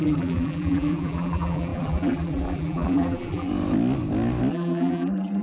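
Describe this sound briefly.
Yamaha motocross bike's engine under hard riding, revving up and dropping back over and over as the rider works the throttle and shifts gears.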